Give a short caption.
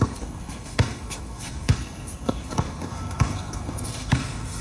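Basketball bouncing on a hard court: about twenty sharp, irregular bounces, some coming in quick runs of two or three, as in dribbling.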